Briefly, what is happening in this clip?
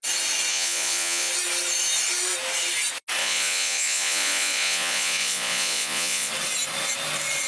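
Hammer blows on a red-hot steel knife blade on an anvil.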